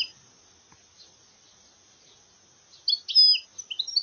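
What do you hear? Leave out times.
European goldfinch singing: a short call.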